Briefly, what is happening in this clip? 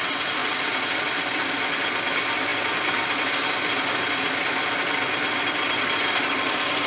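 Metal lathe running while the tool takes a turning pass along a hard steel shank.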